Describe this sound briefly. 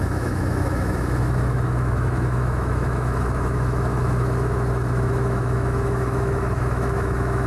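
John Deere 330 combine harvester running under load while harvesting oats, its engine and threshing machinery making a steady, loud drone.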